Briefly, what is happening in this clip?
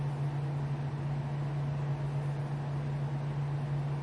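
Steady low electrical or motor hum with a faint hiss underneath, unchanging throughout.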